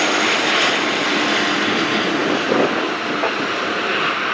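An airliner's engines flying past, a steady rushing noise.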